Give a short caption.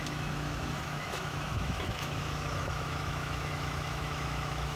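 Compressed-air blow gun hissing steadily over a continuous low machine hum, with a few faint clicks.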